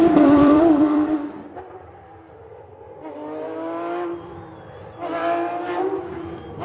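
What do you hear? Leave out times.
Rally cars driven flat out on a special stage.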